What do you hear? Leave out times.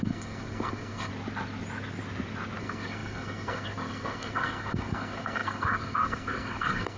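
Two dogs, an Australian shepherd and a golden retriever, play-wrestling: panting and scuffling with scattered short knocks.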